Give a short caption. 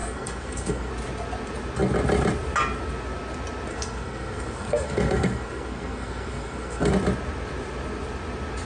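Silicone spatula scraping thick strawberry pie filling out of a tin can into a steel mixing bowl.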